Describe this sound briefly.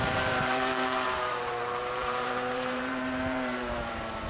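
Radio-controlled model autogyro in flight: the engine and propeller give a steady buzz whose pitch wavers up and down as the model flies past.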